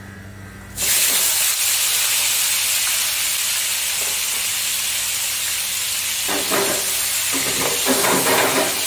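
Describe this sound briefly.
Tilapia pieces going into hot oil in a nonstick wok.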